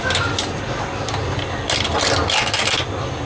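A paper seasoning sachet rustling and being tapped as spice powder is sprinkled over sliced eggplant in a glass dish: a few short, crisp rustles and taps about one and a half to two and a half seconds in.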